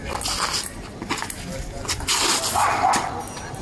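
Table-tennis ball clicking off bats and a concrete table in a quick rally. A louder short call breaks in about two and a half seconds in.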